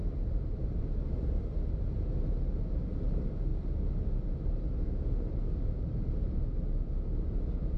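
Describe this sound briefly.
Inside the cabin of an MTM-tuned Audi RS5 with a 2.9-litre twin-turbo V6, running flat out above 300 km/h: a steady, dense roar of wind, tyres and engine.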